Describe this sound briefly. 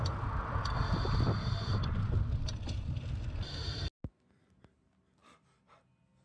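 Wind buffeting the microphone over road noise from a moving ride.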